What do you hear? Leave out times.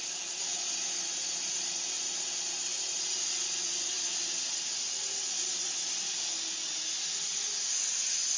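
Homemade wide-cut bandsaw mill sawing through a silver maple log: a steady engine drone under a high hiss from the blade in the wood.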